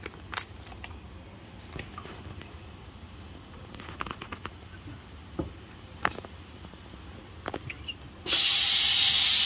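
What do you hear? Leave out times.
A few faint clicks and knocks.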